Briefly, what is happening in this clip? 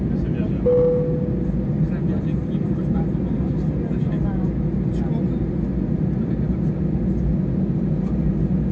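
Steady rumble of an Airbus A320's CFM56 jet engines and cabin noise, heard from a window seat as the aircraft taxis after landing.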